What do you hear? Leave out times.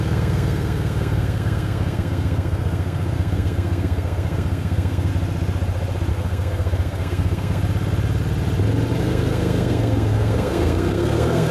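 Hyosung GT250R's 250 cc V-twin engine heard from the bike while riding.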